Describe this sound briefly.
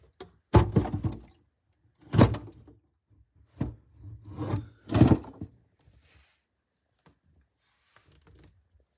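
A handful of thunks and knocks, with rustling and scraping between them, from things being bumped and handled in the cabinet under the kitchen sink.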